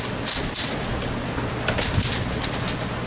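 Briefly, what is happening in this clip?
Kittens clambering and batting hanging toys on a cat play tree: scattered scratches, rustles and light clicks.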